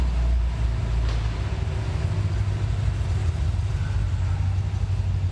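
A classic car's engine idling with a steady low rumble as the car creeps in at walking pace, inside a concrete parking garage. There is one short click about a second in.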